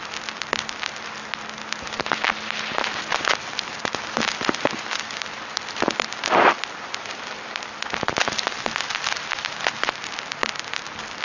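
Vinyl record surface noise: irregular crackles and pops from the stylus riding the groove, over a faint hiss and a faint steady hum.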